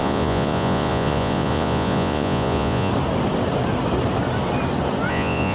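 Shallow, rocky river rushing steadily over stones and small rapids, with a few faint high chirps near the end.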